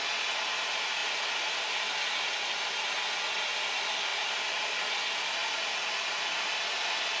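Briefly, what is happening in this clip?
Air-acetylene hand torch flame hissing steadily as it heats the edge of a 1080 steel draw-knife blade toward cherry red for hardening.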